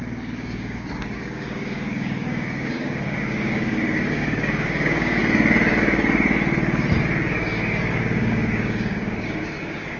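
A motor vehicle engine running past: it grows louder to a peak about five and a half seconds in, then fades.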